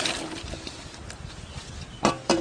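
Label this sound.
splashing water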